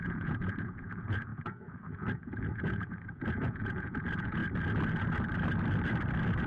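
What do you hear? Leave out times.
A dog-pulled kick scooter rolling fast over a dirt and gravel riverside trail: a continuous rumble and rattle from the wheels on the rough ground, with a steady high whine running through it and wind buffeting the microphone.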